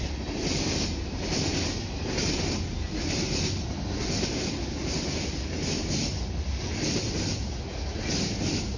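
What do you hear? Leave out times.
Freight cars of a long manifest train (covered hoppers, tank cars and lumber flatcars) rolling past close by: steel wheels running on rail in a loud, steady rumble, with a regular clickety-clack as the wheels cross rail joints.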